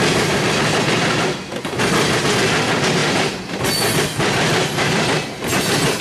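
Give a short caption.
Loaded freight cars of a trash train rolling past.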